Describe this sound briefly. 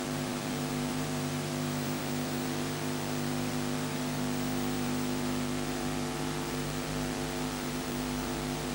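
Steady electrical hum with a stack of unchanging tones over a constant hiss; nothing else sounds. It is typical of a silent home-movie film transferred to video with only equipment hum on the track.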